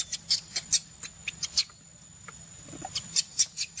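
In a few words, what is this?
monkey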